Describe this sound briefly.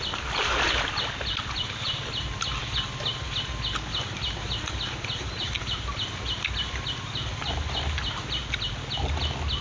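Crisp crunching and chewing of raw green mango, with sharp bites now and then.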